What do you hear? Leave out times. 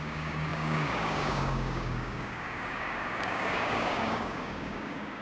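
Road traffic passing one vehicle after another, each swelling and fading as it goes by, about seven in turn.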